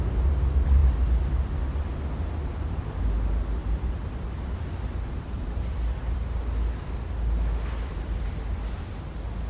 Bleialf, Deutschland - Geräusche in der Kirche / Sounds in the Church
Geräusche in Sankt Maria Himmelfahrt, Schritte, Autos draußen.
Noises in St. Mary of the Assumption, steps, cars outside.
Bleialf, Germany